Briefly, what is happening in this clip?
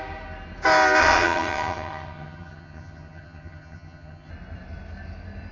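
A mechanical crossing bell rings rapidly while two BNSF diesel locomotives rumble past and pull away. The locomotive horn sounds long, long, short, long, the standard grade-crossing warning.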